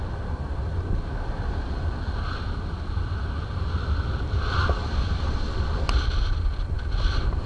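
Airflow of paragliding flight buffeting the microphone: a steady rushing with a heavy low rumble, swelling a little at times, and one sharp click about two-thirds of the way through.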